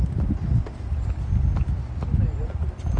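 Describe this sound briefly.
Footsteps on pavement over an uneven low rumble, with faint voices.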